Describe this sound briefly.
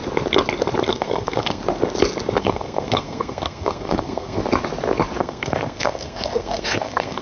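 Close-miked eating of rainbow crepe cake with cream: wet chewing and lip-smacking with many sharp mouth clicks, steady throughout.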